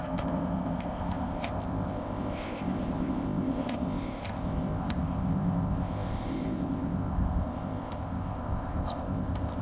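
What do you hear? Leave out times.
Scattered light metallic clicks of two wrenches working a brass fuel-filter fitting, over a steady low machine hum that runs throughout.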